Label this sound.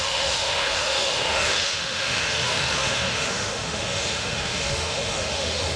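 jet engine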